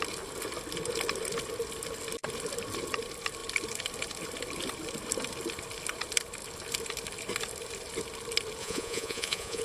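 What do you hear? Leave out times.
Underwater sound picked up by a submerged camera over a coral reef: a steady rushing water noise, sprinkled with many small clicks.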